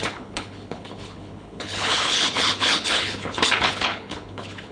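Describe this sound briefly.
A freshly sharpened chef's knife slicing down through a hand-held sheet of paper.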